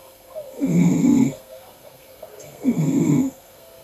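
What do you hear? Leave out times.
A sleeper snoring in a slow, regular rhythm.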